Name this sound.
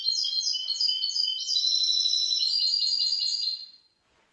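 songbird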